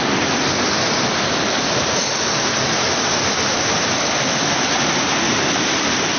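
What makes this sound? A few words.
stream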